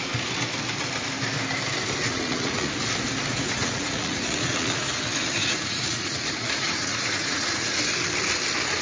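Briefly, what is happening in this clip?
Märklin H0 model V 200 diesel locomotive running on the track with its passenger coaches: the steady whir of the model's electric motor and the rolling of its wheels on the rails.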